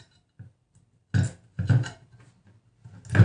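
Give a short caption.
Irregular clatter, clicks and knocks of an aluminium 3D-printer carriage plate and its linear bearings being handled and shifted on a tabletop while zip ties are fastened and pulled tight with pliers. The knocks come in scattered clusters.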